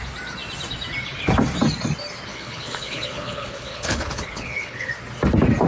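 Large sheet of OSB board handled and laid down on a wooden trestle bench: a few dull knocks about one and a half seconds in, then a louder clatter of thumps near the end as the board lands on the bench. Faint birdsong behind.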